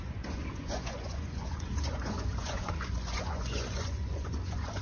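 Water splashing in a metal basin as hands scoop it up and pour it over a head of hair being rinsed, in irregular splashes and drips over a low steady rumble.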